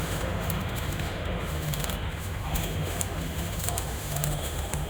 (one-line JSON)
{"title": "Golecin district, speedway racing stadium - speedway race", "date": "2016-05-01 17:27:00", "description": "(binaural). one round of speedway race. fans cheering, racers being introduced, roar of the engines, announcer summarizes the race. (sony d50 + luhd PM-01Bins)", "latitude": "52.43", "longitude": "16.89", "altitude": "83", "timezone": "Europe/Warsaw"}